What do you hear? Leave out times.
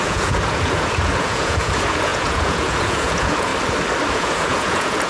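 Small stream's water running over rocks: a steady rushing hiss, with an uneven low rumble mixed in.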